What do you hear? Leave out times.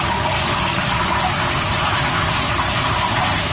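Steady rushing background noise with no distinct strokes or knocks.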